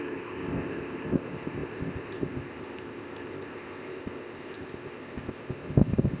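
Wind buffeting an outdoor microphone, a low uneven rumble, with a few faint knocks.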